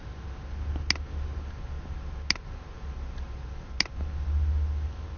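Three sharp computer mouse clicks, about a second and a half apart, over a low steady hum.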